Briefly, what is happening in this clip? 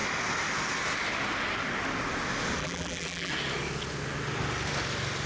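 Street traffic: motor scooters and a car passing close by on a narrow road. Two passes swell and fade, the later one with a low engine hum.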